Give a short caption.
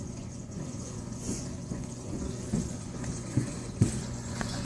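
Aquarium water trickling and dripping over a low steady hum.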